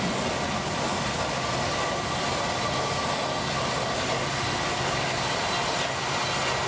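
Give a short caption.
Tupolev Tu-204-100B's twin PS-90A turbofan engines running at taxi power as the airliner taxis: a steady jet rush with several held whining tones.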